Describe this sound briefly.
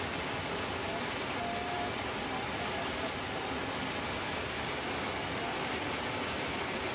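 Steady, even rush of flight-deck noise in a Boeing 777-300ER during ground movement: ventilation airflow over the hum of the idling engines.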